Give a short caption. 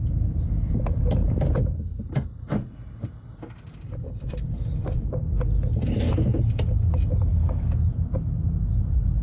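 Hand ratchet on a long socket extension working a headlight mounting bolt, with scattered sharp clicks and knocks of metal tools, over a steady low rumble.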